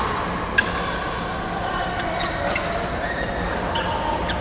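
Sharp racket strikes on shuttlecocks, the loudest about half a second in and several fainter ones later, over the steady din of a busy badminton hall.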